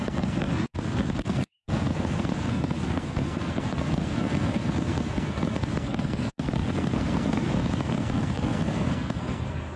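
Dense, rapid crackling of a long string of firecrackers going off without a break. The sound cuts out for an instant three times.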